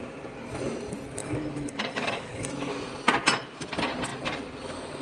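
Machinery running with a steady hum, with irregular metal clanks and knocks, the loudest a little after three seconds in.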